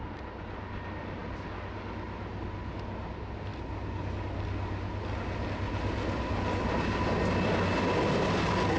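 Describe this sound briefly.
Business train passing close by.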